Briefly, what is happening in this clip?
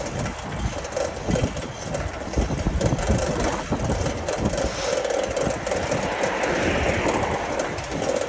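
Riding noise from a bicycle: a steady hum with wind buffeting the microphone in gusts.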